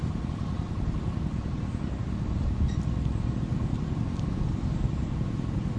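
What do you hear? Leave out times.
Steady low outdoor rumble.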